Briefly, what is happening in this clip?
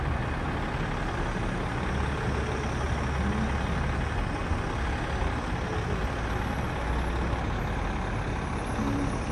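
Engine sound from radio-controlled model trucks, heard over steady hall noise.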